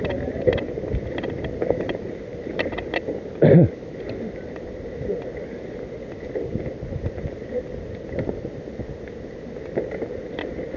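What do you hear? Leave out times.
Mountain bike rolling over a rough trail covered in dry leaves.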